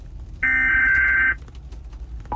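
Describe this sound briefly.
Emergency Alert System signal tones.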